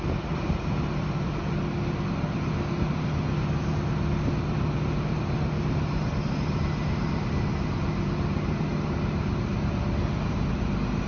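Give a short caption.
New Intercity Fleet double-deck electric train running slowly past along a platform, with a steady rumble.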